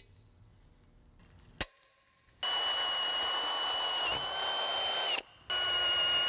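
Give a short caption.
Cordless drill boring out holes in a metal bracket strap clamped in a vise, enlarging them a couple of bit sizes. Two knocks come first.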